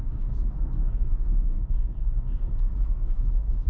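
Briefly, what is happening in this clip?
Steady low road and tyre rumble inside the cabin of a Tesla electric car driving at about 30 mph, with no engine note.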